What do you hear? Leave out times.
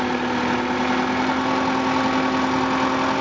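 The miniature railway locomotive's engine running with a steady hum.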